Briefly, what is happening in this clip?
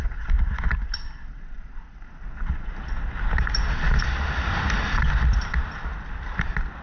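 Mountain bike descending a dirt trail at speed: tyres rolling over packed dirt and a wooden boardwalk, with the bike clattering and knocking sharply over bumps. Wind rumbles on the microphone throughout.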